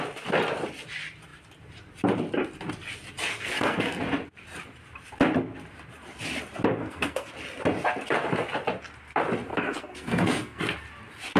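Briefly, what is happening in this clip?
Irregular knocks and clatter of rigid plastic paver moulds being handled and knocked against a hard surface to free freshly cast concrete interlock pavers, with the pavers clacking as they are set down.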